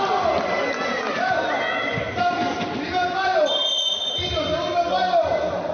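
Several voices of spectators and players shouting and calling out in a large indoor hall during a futsal game, with the thuds of the ball being kicked and bouncing on the hard court.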